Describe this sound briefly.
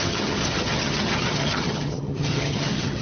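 Dried, shredded moss being rubbed by hand across the mesh bottom of a plastic crate to sift it: fast repeated rustling strokes.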